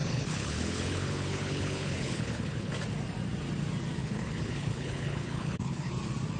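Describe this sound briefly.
Motorcycle engine running and revving as it pulls away and rides on, its pitch rising and falling a couple of times.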